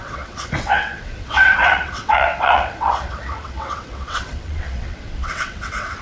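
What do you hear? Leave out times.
Felt-tip marker squeaking faintly on paper in short bursts as words are written.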